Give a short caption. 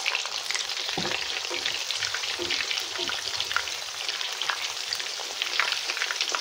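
Marinated chicken wings deep-frying in hot oil in an iron kadai: a dense sizzling crackle of many small pops.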